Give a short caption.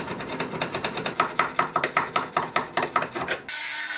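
Hand file cutting a slot in a small brass part held in a vise.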